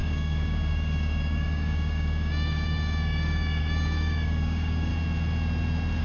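Cessna 150's four-cylinder Continental O-200 engine and propeller at full power, heard inside the cabin as a loud, steady drone while the plane climbs out of slow flight and builds airspeed. A high whine rides on top and shifts slightly in pitch a few times.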